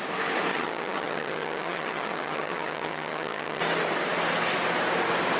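Kobelco 350 hydraulic excavator's diesel engine running steadily under load as it lifts a full bucket and swings it over to a dump truck.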